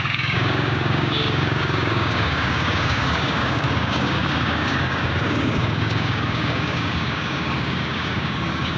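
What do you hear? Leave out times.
Mini tractor's small petrol engine running steadily as it drives, with a few abrupt shifts in level and tone.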